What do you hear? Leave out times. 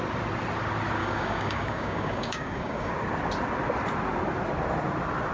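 Adjustable spring-loaded hand gripper being squeezed through a set of about twenty reps. A handful of sharp, irregularly spaced metallic clicks stand out over a steady rushing background noise.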